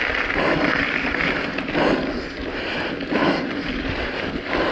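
Motorcycle riding along a gravel dirt road: the engine runs under wind rushing over the microphone, the sound swelling and easing every second or so, with a sharp tick about a second in.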